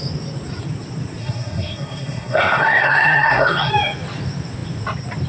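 A rooster crowing once, a call of about a second and a half starting about two and a half seconds in.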